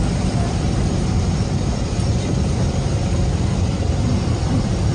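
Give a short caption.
Cabin sound of a Kawasaki C151 metro train running on its line: a steady low rumble of wheels on the track with a steady motor hum.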